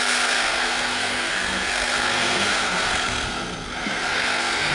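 Corded electric fillet knife running with a steady motor buzz as it cuts a catfish fillet.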